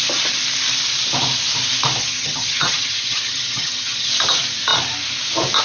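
Pork belly with garlic and chili sizzling in a hot cast-iron wok, stir-fried with a metal spatula that scrapes and knocks against the pan every second or so as the fat renders out.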